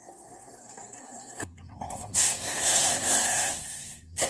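Fish curry in a wok sizzling with a loud hiss for about two seconds, after a quieter first second and a half. A sharp click comes just before the end.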